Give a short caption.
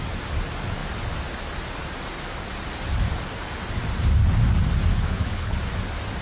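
Thunderstorm: rolling thunder over a steady hiss of rain.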